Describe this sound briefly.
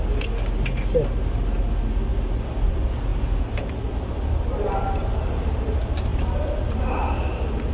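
Sparse, light metallic clicks of a wrench or monkey pliers working the rear brake caliper piston, turning it back into the bore for new pads, over a steady low hum.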